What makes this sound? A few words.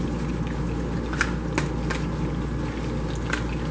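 playing cards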